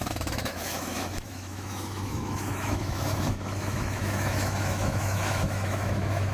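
Truck-mounted borewell drilling rig running, its engine and drilling machinery giving a loud, steady low drone.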